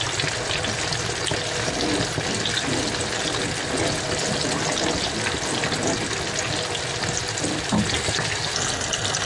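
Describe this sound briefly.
Hot oil sizzling as a whole cornstarch-coated sea bream fries in a pan.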